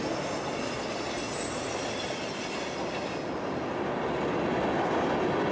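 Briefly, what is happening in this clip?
Union Pacific crude-oil unit train's covered hoppers and tank cars rolling past on curved track: a steady, loud rumble of steel wheels on rail.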